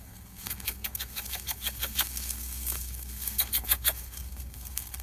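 Tall dry grass and weeds rustling and crackling as something pushes through them, in quick irregular crackles that start about half a second in and are loudest around three and a half seconds in.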